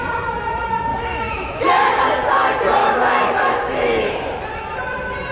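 A group of protesters chanting and shouting together, many voices at once, growing louder about one and a half seconds in.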